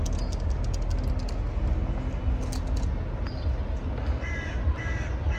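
A cat crunching dry kibble in short clicky bursts. Then, from about three-quarters of the way through, a crow cawing in a string of short calls about two a second, over a low background rumble.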